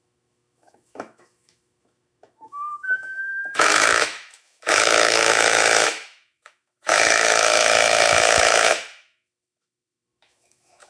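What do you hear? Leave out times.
A power drill-driver driving a fastener that pulls the glued boards together.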